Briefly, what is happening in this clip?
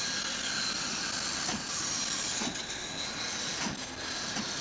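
Narrow-blade bandsaw cutting a curve in a wooden board.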